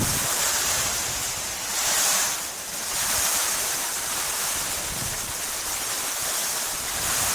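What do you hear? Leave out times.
Heavy rain and hail of a hailstorm pelting down in a dense, steady hiss.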